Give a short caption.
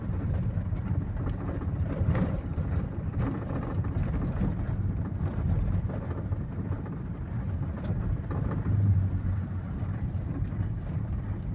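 Steady engine and road noise of a moving vehicle, heard from inside the cabin.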